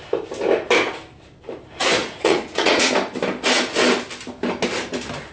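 Thin galvanized sheet-metal duct pipe being handled and pushed together: a string of irregular metallic scrapes and clanks as a crimped end is worked into the next section.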